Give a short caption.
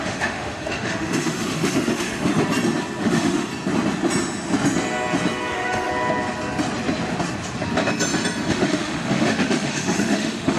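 Freight train cars rolling past, with a steady rumble and clatter of steel wheels on the rails.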